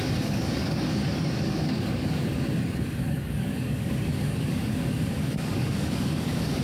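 Steady cockpit noise of a Cessna Citation XLS business jet in flight, a low, even rumble of its twin turbofan engines and airflow, with one short click late on.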